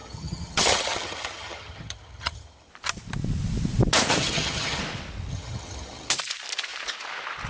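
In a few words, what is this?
rifle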